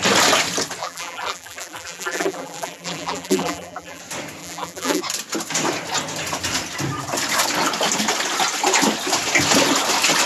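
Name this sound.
duck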